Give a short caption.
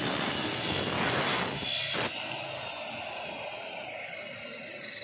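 Miter saw cutting through an aluminum window-frame profile.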